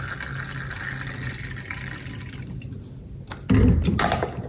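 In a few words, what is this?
dishes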